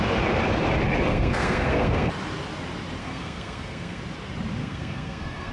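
Jet airliner engines running loud, a steady high whine over heavy rushing noise, which drops off abruptly about one and a half seconds in to a quieter, distant engine hum with a faint whine sinking slowly in pitch.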